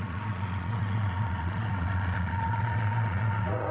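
CSX freight diesel locomotives passing close, a steady low engine rumble that gets slightly louder as they come by. Near the end the locomotive's multi-chime horn starts sounding a held chord.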